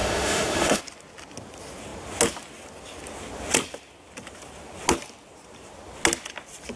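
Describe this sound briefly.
An axe chopping into a stick laid across a log.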